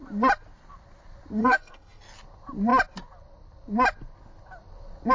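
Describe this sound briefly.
Goose honks.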